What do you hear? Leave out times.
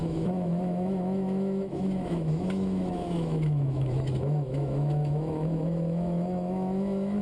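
Rally car engine heard from inside the cockpit at full stage pace, its revs climbing and dropping again and again with short sharp dips between climbs, over steady road and tyre noise.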